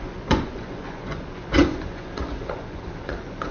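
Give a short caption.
GoPro camera and its plastic mount being handled and turned upside down: a few light plastic clicks and ticks.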